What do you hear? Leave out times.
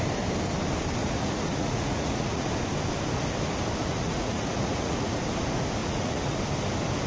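Cascading waterfall: white water rushing over rock in a steady, unbroken wash of noise.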